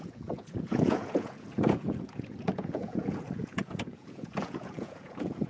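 Wind buffeting the microphone while small waves slap and gurgle against the hull of a moving canoe, in uneven gusts, with a few sharp knocks.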